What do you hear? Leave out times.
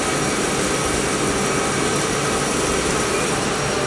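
Tormach Slant-Pro CNC lathe running: the spindle turning and flood coolant spraying while the tool cuts a metal wheel. The noise is steady.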